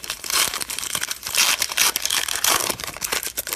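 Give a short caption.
A 2012-13 Panini Past & Present basketball card pack's foil wrapper being torn open and crumpled.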